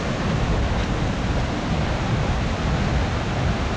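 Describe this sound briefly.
Steady rushing roar of a large waterfall: an even, unbroken noise that neither rises nor falls.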